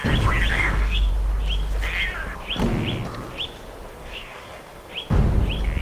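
A bird calling over and over, short high chirps about twice a second, with two louder stretches of low rumbling: one about half a second in, the other near the end.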